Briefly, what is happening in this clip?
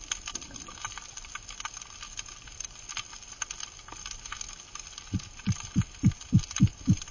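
Underwater sound picked up by a diver's camera: a constant fine crackle of clicks.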